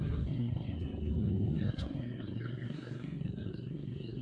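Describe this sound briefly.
A boat engine running with a steady low hum. Short falling chirps come and go over it.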